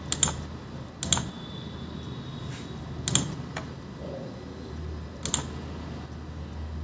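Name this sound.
computer mouse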